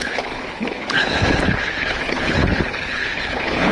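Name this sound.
mountain bike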